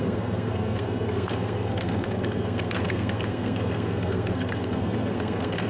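Computer keyboard being typed on: quick, irregular key clicks over a steady low hum.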